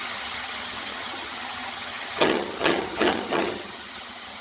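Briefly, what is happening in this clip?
Jute leaves sizzling in hot oil in a steel pan, a steady hiss.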